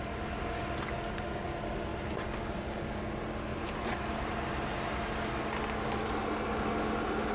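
Steady hum of a Dodge Ram's 5.7-liter Hemi V8 running at idle, heard from inside the cab, with a few light clicks and knocks. The sharpest knock comes about two seconds in.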